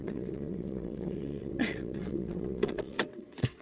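A car's low, steady running hum stops about three seconds in. It is followed by a quick cluster of sharp clicks and knocks as the phone camera is handled and moved.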